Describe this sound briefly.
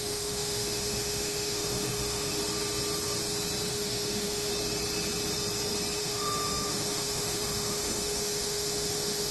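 Wood-Mizer LX250 band sawmill running steadily as it saws along a large horse chestnut log, a constant mechanical drone with a steady hum through it.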